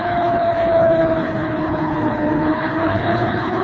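Civil-defence air-raid siren wailing in the distance, its long tone falling slowly in pitch and then rising again, with a second siren tone gliding upward alongside it.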